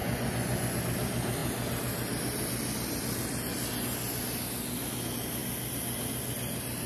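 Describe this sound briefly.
Spray equipment running with a steady hum and hiss.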